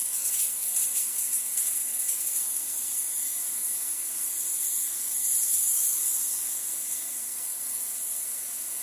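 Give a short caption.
Pressure washer running, its water jet hissing steadily against the coil fins of a split-type air conditioner's indoor unit. The hiss swells and eases a few times as the jet is moved across the fins, over a steady machine hum.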